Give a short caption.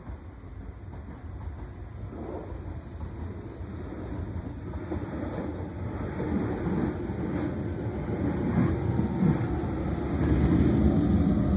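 A Sydney Trains double-deck electric train arriving and braking to a stop, its motor whine falling in pitch as it slows.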